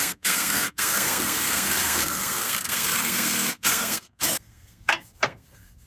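DeWalt cordless impact wrench hammering the nut tight on the lower control arm's mounting bolt. It goes in a few short blips, then one long run of about three seconds and a final short burst. After that come a few quieter clicks as a hand wrench goes onto the fastener.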